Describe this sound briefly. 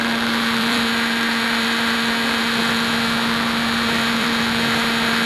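Hobby King Bixler's electric motor and propeller, heard from the onboard camera, whining steadily over a hiss of wind.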